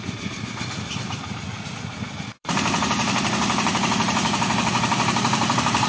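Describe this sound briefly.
Công nông farm truck's single-cylinder diesel engine running under load, with a rapid steady knock.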